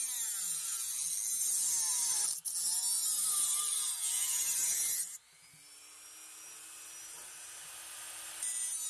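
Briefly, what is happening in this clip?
Dremel rotary tool with a cutting wheel slicing through a Marx toy train car's sheet-metal frame, a loud grinding hiss over the motor's whine, which sags and wavers in pitch under load.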